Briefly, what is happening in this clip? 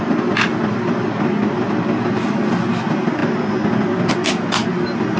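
Cooked crab shell being cracked and snapped apart by hand.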